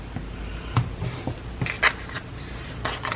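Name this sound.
humming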